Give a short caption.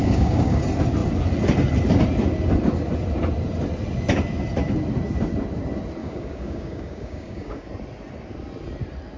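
Berner Oberland-Bahn electric regional train pulling out and passing close by, its wheels rumbling and clacking on the rails over a thin steady whine.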